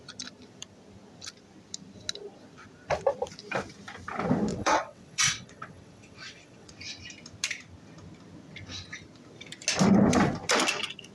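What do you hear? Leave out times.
Scattered light clicks and rustling handling noises as small die-cast toy cars are picked up and turned in the hand.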